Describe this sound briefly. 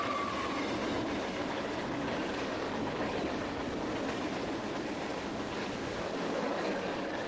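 Freight train passing close by at speed.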